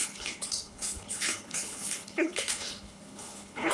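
Snail shells clinking and tapping against ceramic plates and a steel bowl as several people pick through and eat cooked snails: a steady run of irregular small clicks.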